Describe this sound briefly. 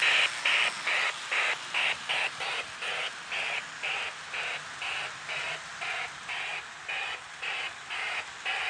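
Lionel MPC-era O scale steam locomotive running on the layout.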